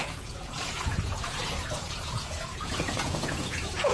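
Bathwater splashing and sloshing in a bathtub as a wet husky moves about in shallow water while being bathed, with a sharp loud splash right at the start.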